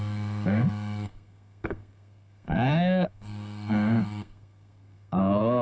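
Garbled, buzzing voice from a telephone handset's earpiece. Two stretches of steady buzz alternate with wavering, voice-like sounds, like a caller speaking unintelligibly down the line.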